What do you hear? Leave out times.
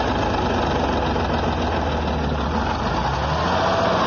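A 6V92 Detroit Diesel two-stroke V6 running steadily at idle, on five cylinders with one sticking injector disabled.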